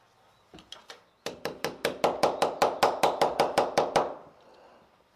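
Claw hammer tapping a wooden shim into the gap beside a door frame: a few light taps, then a quick steady run of about eighteen strikes, some six a second, and one more tap near the end.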